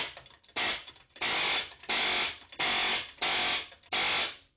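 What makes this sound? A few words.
impact wrench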